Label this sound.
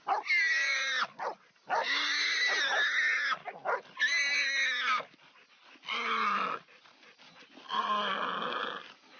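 hog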